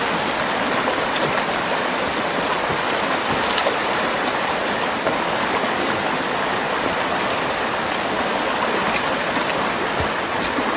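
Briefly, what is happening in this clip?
Steady rush of river water flowing around a wading hiker.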